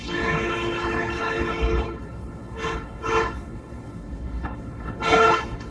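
A horn-like pitched tone: one long blast of about two seconds, then three short blasts of the same tone.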